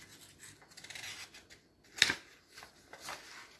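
A paper page of a notebook being handled and turned: soft rustling and rubbing, with one sharp crisp flick of paper a little over two seconds in.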